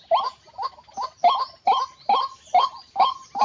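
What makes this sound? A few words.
waterhen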